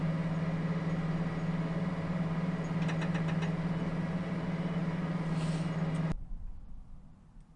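John Deere tractor engine running steadily under load, heard from inside the closed cab as a constant, even drone, with a few light clicks partway through. About six and a half seconds in it cuts off suddenly to wind buffeting the microphone.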